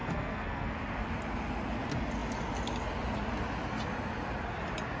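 Steady outdoor background noise while a glue-pull dent puller is drawn on a car's wing, with a faint click about two seconds in. At the very end comes one sharp, loud snap as the glue tab lets go of the panel.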